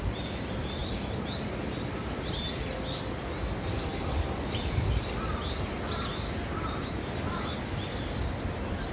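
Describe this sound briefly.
Birds calling in woodland.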